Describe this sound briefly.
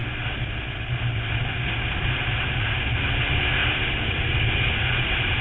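Motorcycle riding heard from an on-bike camera: a steady rush of wind over the microphone with the engine running underneath, its note rising and falling slightly as the throttle changes.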